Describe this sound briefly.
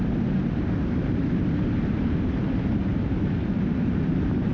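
Motorcycle riding at highway speed, its engine running under heavy wind and road noise on the low-mounted camera.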